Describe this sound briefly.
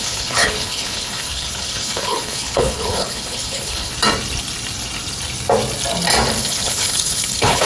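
Oil sizzling and frying in an aluminium pan with bits of chopped garlic.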